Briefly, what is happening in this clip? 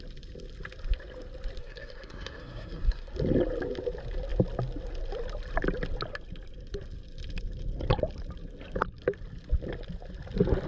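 Water heard from a camera held underwater.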